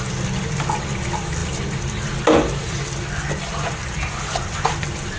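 Goat-head curry simmering softly in oil in a wok, with faint bubbling and scattered small ticks, and one sharp knock a little under two and a half seconds in.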